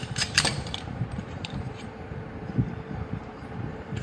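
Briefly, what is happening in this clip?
Metal parts clinking and scraping as a steel shaft with its bearing housing is fitted into a homemade stator built from a cutting blade with hex standoffs and screws.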